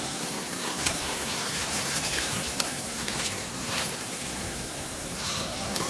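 Almond grinding mill running with a steady, even whir, while a plastic collection bag crinkles with a few sharp ticks as ground almond meal is handled.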